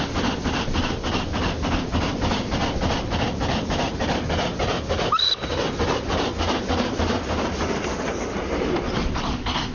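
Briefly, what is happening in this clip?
Coffee Pot steam railcar (Steam Motor Coach No.1) working uphill under steam, its exhaust beating in a fast, even rhythm.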